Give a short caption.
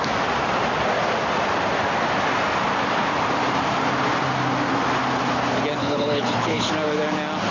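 Steady road traffic noise with cars passing, and indistinct voices of people talking underneath.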